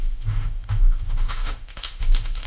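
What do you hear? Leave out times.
Foil wrapper of a Magic: The Gathering play booster pack crinkling and tearing as it is worked open by hand.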